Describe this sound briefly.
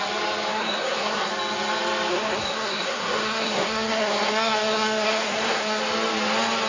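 DJI Mavic Pro quadcopter's motors and propellers buzzing steadily in flight. The pitch wavers as it manoeuvres.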